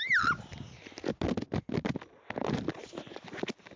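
A child's brief high squeal, then irregular sharp knocks and rustling from a phone being jostled and handled close to its microphone on a trampoline.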